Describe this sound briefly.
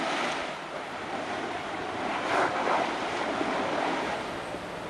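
Water splashing and churning as an Asian elephant wades through a river.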